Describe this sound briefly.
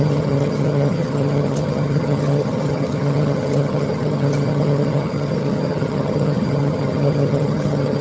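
Steady hum of a running kitchen appliance, holding a few fixed pitches. Over it come a few light clicks and knocks as chunks of potato and chopsticks strike a stainless saucepan.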